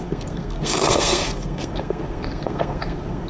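A person slurping up spicy stir-fried instant noodles: one slurp ending just after the start and another about half a second in, then soft chewing with small wet clicks.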